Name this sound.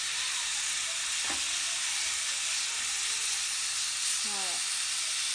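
frying chicken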